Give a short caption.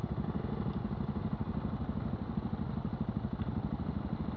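Enduro motorcycle engine idling steadily with a low rumble.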